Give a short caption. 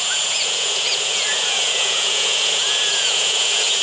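Nature ambience of insects droning steadily at a high pitch.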